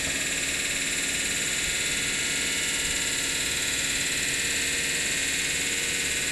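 Steady hum and hiss of a stationary Class 317 electric multiple unit, its onboard equipment running while it stands at the platform.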